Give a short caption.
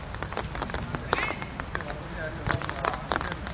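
Live pitch sound of an amateur football match: players shouting to one another a few times, over a steady patter of running footsteps on artificial turf.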